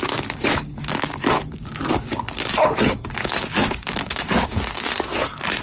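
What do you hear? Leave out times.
Thick clear-based slime with jelly cubes being squished, stretched and pulled apart by hand, giving a dense run of sticky crackles and small bubble pops.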